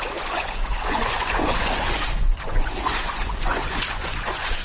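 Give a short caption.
Water splashing and trickling around a kayak, in irregular bursts.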